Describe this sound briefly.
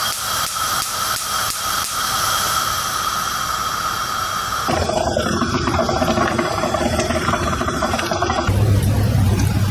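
Whirlpool gas hob burner being lit.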